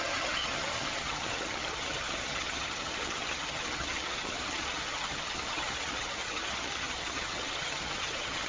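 Small waterfall splashing into a rock pool: a steady, even rush of falling water.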